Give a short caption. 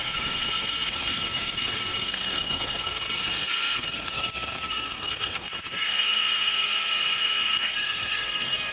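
Wood lathe running with a steady high whine while a hand-held chisel cuts the spinning wood, the cutting hiss coming and going as the tool is pressed in and lifted.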